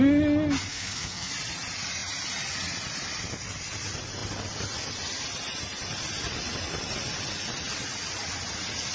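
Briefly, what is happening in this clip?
Laser cutting machine at work: a brief rising tone.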